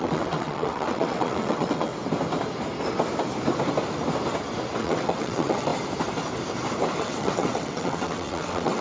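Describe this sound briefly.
JR Freight Koki container flat wagons rolling past, wheels clattering steadily over the rail joints with a continuous rumble.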